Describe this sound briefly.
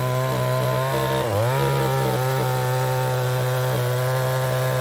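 Chinese-made two-stroke chainsaw running at high revs while cutting mahogany wood.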